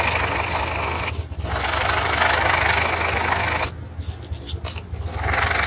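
Purple BIC Cristal ballpoint pen scratching faintly on paper in quick shading strokes. The scratching stops briefly just over a second in, pauses again from about four seconds in, and resumes near the end.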